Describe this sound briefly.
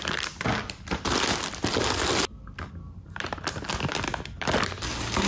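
Clear plastic poly bags crinkling and rustling as clothing is handled and pulled out of a shipping box, in bursts.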